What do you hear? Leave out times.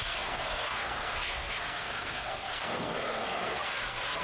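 Flying Pig high-velocity dog-grooming dryer blowing hot air through its hose onto a wet motorcycle: a steady, loud rush of air whose tone shifts as the nozzle is moved over the bike.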